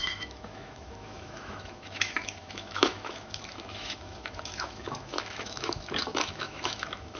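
Eating sounds at a table: crispy fried chicken wings being bitten and chewed, with chopsticks clicking against plates and bowls in scattered short knocks.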